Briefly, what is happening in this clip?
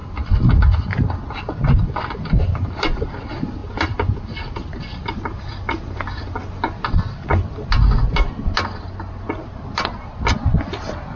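A screwdriver tightening the screw that holds down a motorcycle seat: irregular sharp clicks and taps of the tool and screw, with low thumps of handling in between.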